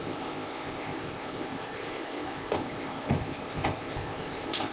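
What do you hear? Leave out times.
Stick (MMA) arc welding with a 4 mm electrode on a MultiPro MMAG 600 G-TY inverter welder. Over a faint steady hum and a few light clicks.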